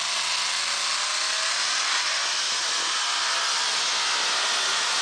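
Pulling tractor's engine running flat out, a steady, loud, high-pitched noise that holds at the same level throughout.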